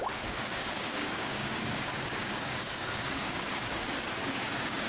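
River water rushing steadily over rocks. The sound starts abruptly just after the beginning and stays even throughout.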